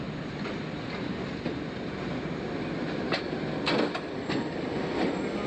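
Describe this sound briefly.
Pakistan Railways HBU-20 diesel-electric locomotive passing slowly close by, its engine running steadily.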